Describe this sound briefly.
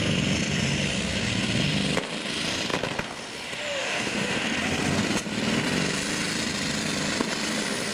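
Modified pulling tractor's turbocharged Continental tank engine running loudly.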